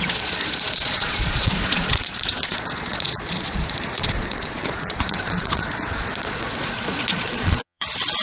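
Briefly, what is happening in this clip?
Puran polis frying in oil on an iron tawa over a wood-fired clay stove: a steady sizzle with many small crackles and pops.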